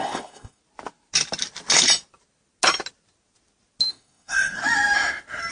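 Sharp metallic clinks and rattles as parts are handled at a front brake caliper, with a single high metallic ping about four seconds in. A rooster crows in the background through the last second and a half.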